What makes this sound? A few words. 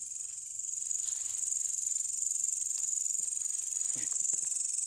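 insects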